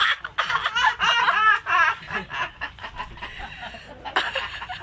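A person laughing: a burst of high-pitched laughter about half a second in, tailing off after a couple of seconds.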